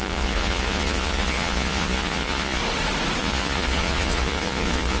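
Steady rushing background noise with a low hum underneath, even throughout with no distinct events.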